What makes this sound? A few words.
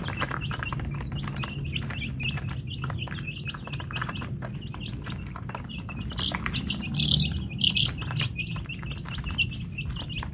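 chick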